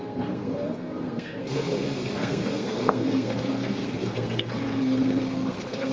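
Tempura deep-frying in hot oil: a steady sizzling hiss that swells up about one and a half seconds in, with two brief light clicks in the middle.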